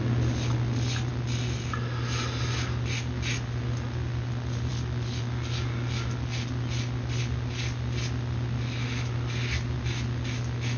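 Safety razor (Fine Accoutrements World's Finest Razor, a Gillette New-style design) scraping through lathered stubble on the first pass, a run of short, raspy strokes in uneven clusters. Under it runs a steady low hum.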